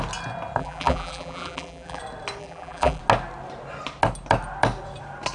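Cleaver chopping on a thick round wooden chopping block, cutting the whiskers and legs off a river prawn: about eight sharp strikes in uneven groups, two near the start, two around three seconds in and three close together a little later.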